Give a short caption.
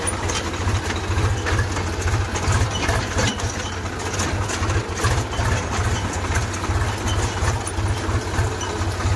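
Farm tractor's diesel engine running under way, a steady rapid low pulse from the exhaust.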